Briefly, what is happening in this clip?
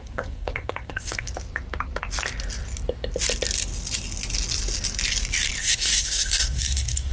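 Beaded stretch bracelets with small metal disc charms handled close to the microphone.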